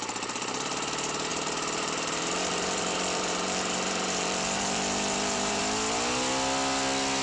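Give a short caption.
Enya 90-4C single-cylinder four-stroke glow engine running with no muffler and turning an APC 14x8 propeller. It holds a steady lower speed for about the first two-thirds.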